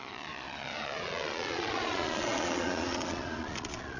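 A fixed-wing aircraft flying past, its engine noise growing louder toward a peak about three seconds in, with a sweeping hiss that falls and then rises again as it passes.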